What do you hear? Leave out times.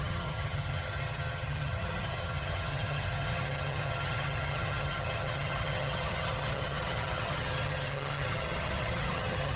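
Heavy diesel engine of a construction vehicle idling steadily, a low even engine note that barely changes in pitch.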